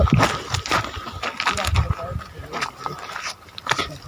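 Footsteps on a rocky, gravelly trail, irregular, with a brief voice just after the start.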